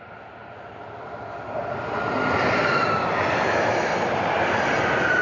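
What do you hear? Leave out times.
A train passing close by on the track.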